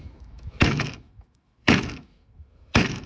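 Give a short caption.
Claw hammer striking the wooden boards of an old playset.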